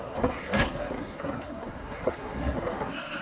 Le Port, Cassis, France - Moored boats
This was taken on a floating jetty. At the time there were a lot of tourists so the harbour was very busy and noisy, and there was nowhere to sit. I sat on the floating jetty where the sounds of the boats hitting and scraping against each other and their moorings blocked out most of the other sounds.
Recorded with ZOOM H1, end of the recording was cut due to noise from the wind.